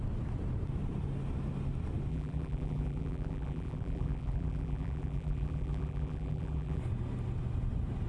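Kawasaki Ninja sport bike's inline-four engine running at steady road speed, heard from an onboard camera, with wind rushing over the microphone. The engine note shifts slightly in pitch a couple of times as the throttle changes.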